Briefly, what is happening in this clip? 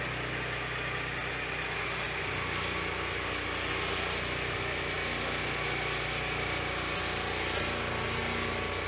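Petrol engine of a 12-inch swingblade sawmill running steadily at high speed, spinning its circular blade as the saw head travels along the log.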